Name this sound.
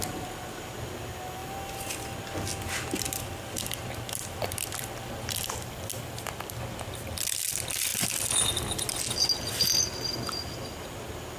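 crinkle toy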